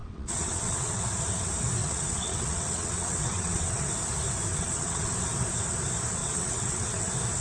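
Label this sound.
insects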